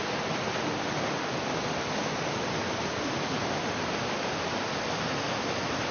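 Waterfall in a canyon: falling water rushing as a steady, even noise with no breaks.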